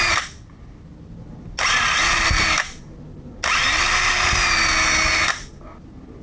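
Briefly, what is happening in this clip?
Cordless drill with a 2 mm twist bit drilling pilot holes through a hollow door, run in five short bursts that each spin up and stop. The pilot holes mark the far side without blowing it out.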